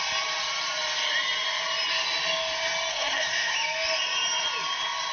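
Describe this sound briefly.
Studio audience cheering and applauding, a steady wash of clapping with a few whoops, heard from a television's speaker.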